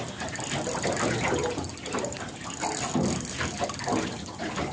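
Spinning fishing reel ticking rapidly as it is cranked against the weight of a large hooked sturgeon.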